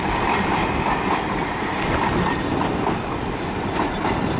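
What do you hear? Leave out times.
BR Standard steam locomotives hauling trains: rhythmic exhaust beats over wheels running on the rails.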